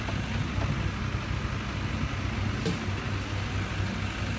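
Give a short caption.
Fairground kiddie ride running.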